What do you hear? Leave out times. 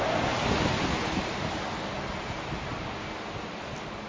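A city bus passing close by.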